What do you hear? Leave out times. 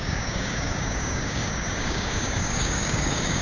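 Wind rushing over the tiny microphone of a keychain camera riding on an FPV Cularis RC glider in flight, a loud, steady roar of airflow.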